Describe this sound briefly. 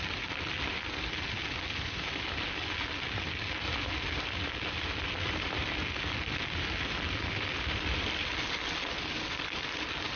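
Dog scooter's tyres rolling over a dirt trail behind two running sled dogs: a steady crackling hiss with a few sharp clicks.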